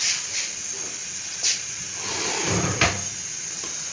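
Kitchen knocks at a gas stove with a paratha cooking on an iron tawa: a sharp click about one and a half seconds in, then a dull thump with a clack just before three seconds, over a steady faint hiss.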